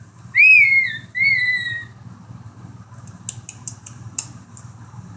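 Squeaky dog toy squeaked twice in quick succession by the dog's bite, each squeak a short whistle-like tone that falls in pitch, the first the louder. A few faint clicks follow near the end.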